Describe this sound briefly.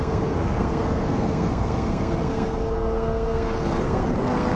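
BMW M1000RR's inline-four running through a full titanium SC-Project exhaust while being ridden, under heavy wind rush on the microphone.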